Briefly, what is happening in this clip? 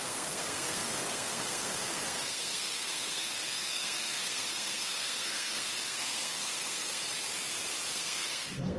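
Dry-ice blaster nozzle hissing steadily as it blasts dirt and old wax off a rusty metal object.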